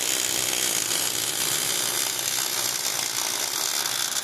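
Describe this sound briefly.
Robotic MIG welding arc crackling and hissing in three runs.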